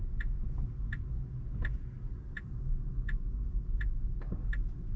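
Tesla's turn-signal indicator ticking steadily, about three ticks every two seconds, signalling a right turn, over a low cabin rumble.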